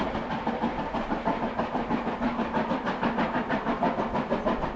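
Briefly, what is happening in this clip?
A narrow-gauge train hauled by a Harz Class 99.23–24 2-10-2T steam locomotive pulling away into the distance. A fast, even rhythmic beat fades steadily as it goes.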